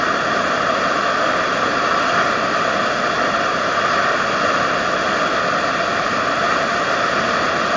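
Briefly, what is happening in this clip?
Whitewater rapid rushing steadily: a constant, even noise of churning water with no breaks.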